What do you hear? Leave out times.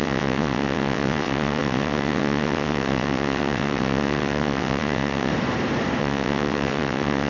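Steady background hum and hiss of room noise, unchanging throughout, with no distinct sounds.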